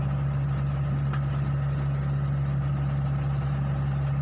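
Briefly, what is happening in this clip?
Diesel engine of a Hitachi Zaxis 48U mini excavator running steadily with a constant low hum while the machine maneuvers on a flatbed truck's loading ramps.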